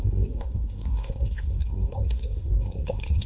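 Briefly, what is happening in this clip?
Water from a small solar-powered fountain jet splashing and dripping back into a shallow pond: a continuous, steady run of small droplet plinks.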